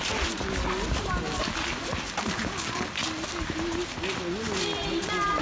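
Footsteps on a sandy dirt path, irregular steps at walking pace, with people's voices talking in the background.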